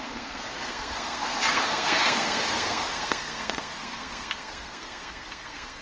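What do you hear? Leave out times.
Steady rain falling on a wet street, with scattered drips.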